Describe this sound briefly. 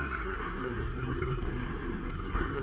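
Harley-Davidson 45-cubic-inch flathead V-twin running hard at racing throttle, heard from a camera mounted on the motorcycle.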